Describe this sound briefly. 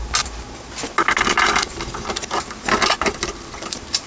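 Irregular clicks, taps and metallic clinks of small metal parts and tools being handled while an iMac is taken apart, with a few short scrapes.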